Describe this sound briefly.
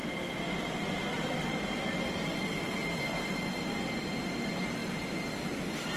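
Sofia metro train pulling into the station platform, its motor whine falling in pitch as it slows.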